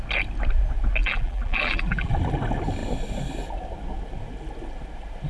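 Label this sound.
scuba regulator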